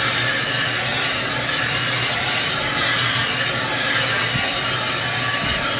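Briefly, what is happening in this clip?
Handheld hair dryer with a comb attachment running steadily as it blow-dries thick natural hair: a continuous whoosh of air with a faint hum.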